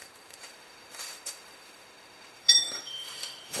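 After a quiet stretch, a single metallic clink of a steel hand tool against metal about two-thirds of the way in, ringing briefly at a high pitch.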